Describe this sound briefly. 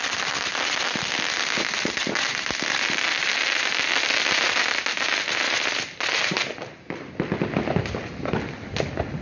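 Fireworks going off: a dense, continuous run of rapid crackles and pops.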